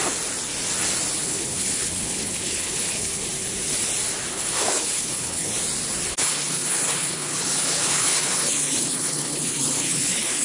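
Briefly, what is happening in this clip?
Gas-engine pressure washer running, its engine humming steadily under the hiss of the water jet as it blasts the boat's fiberglass hull and outdrive.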